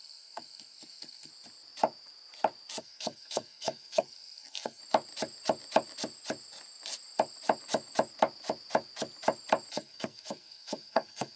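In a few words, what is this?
knife chopping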